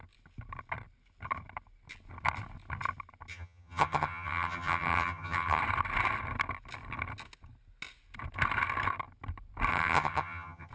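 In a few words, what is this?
paintball marker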